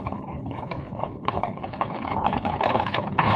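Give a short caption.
A cardboard toy box being opened and its plastic blister tray slid out.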